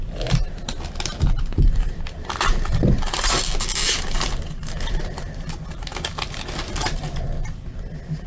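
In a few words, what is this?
card pack wrapper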